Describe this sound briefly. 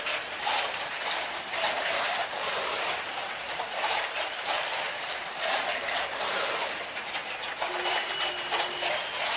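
Homemade electric model train running around its foil-covered track, giving a steady, rattling clatter of rapid clicks.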